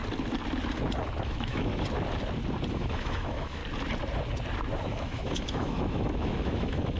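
Wind rushing over the camera microphone while a mountain bike goes fast downhill on a rough trail, with the bike's rattle and scattered sharp clicks and knocks as it runs over stones.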